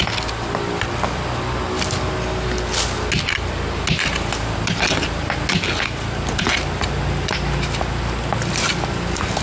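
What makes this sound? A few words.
knocks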